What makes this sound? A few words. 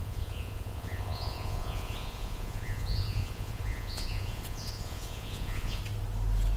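bird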